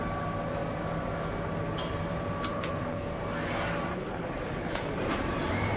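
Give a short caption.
Assembly-line ambience: a steady hum and whir of production machinery.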